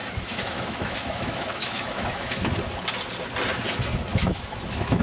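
Wind buffeting the microphone over a steady rush of wind and water, with scattered small ticks; the low rumble of the gusts comes and goes.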